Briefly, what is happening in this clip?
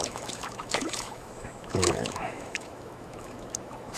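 Hooked rainbow trout thrashing in shallow water, several short splashes over the faint steady flow of the stream.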